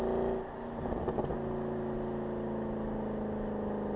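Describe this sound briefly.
Mercedes-Benz CLS 63 AMG V8 exhaust, heard close to the tailpipes while driving. The engine note holds steady.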